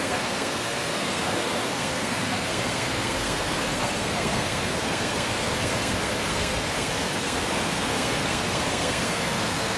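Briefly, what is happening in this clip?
Waterfall pouring down a rock face: a steady, loud rush of falling water.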